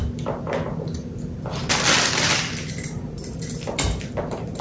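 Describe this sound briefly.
Plastic packaging crinkling as glass dispenser bottles and their pump tops are unwrapped and handled, in swells of rustling, with a couple of light knocks of glass on the countertop.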